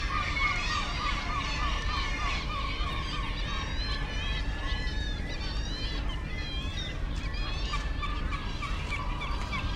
Recorded with Zoom H6 earworm 3 microphone and dummyhead, use headphones
Finnmark, Norge, 28 July